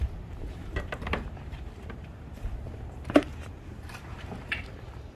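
A few scattered light clicks and knocks over a faint low rumble, with one sharper click near the middle.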